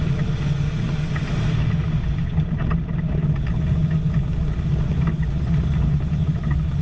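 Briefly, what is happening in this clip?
STAR 660 six-wheel-drive army truck's straight-six petrol engine running steadily under way, heard loud from inside the cab.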